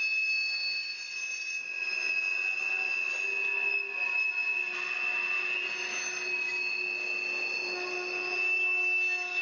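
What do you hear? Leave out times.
Steel wheels of a freight train's covered hopper cars squealing as they roll through a curve in the track: a steady, high-pitched squeal of several pitches that come and go as the cars pass.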